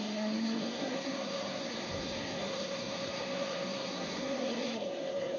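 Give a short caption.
Small outboard motor of a wooden river ferry running steadily under way.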